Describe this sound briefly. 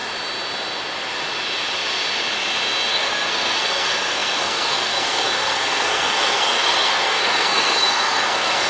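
Korean Air Airbus A321neo's twin jet engines at takeoff thrust through the takeoff roll and climb-out.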